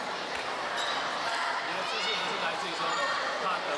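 A dodgeball thudding and bouncing on a wooden gym floor, a few sharp impacts, amid girls' shouting voices in a large gymnasium.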